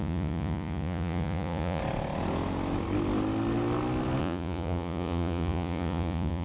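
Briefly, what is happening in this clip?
Four-stroke dirt bike engine running under way, its pitch climbing and dropping again and again with throttle and gear changes.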